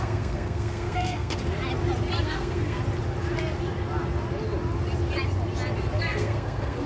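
Busy street market ambience: scattered voices of people talking over a steady low rumble and a constant hum that runs until near the end.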